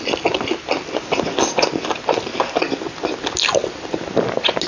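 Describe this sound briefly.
Close-up crunching and chewing of a KFC fried chicken breast dressed with hot sauce: crisp crackles of the breaded skin under the teeth, with wet chewing between the bites.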